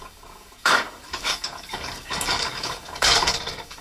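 Kitchenware being handled at a stove: three sharp clatters, at the start, about a second in and near the end, with a quicker ratcheting rattle between the last two.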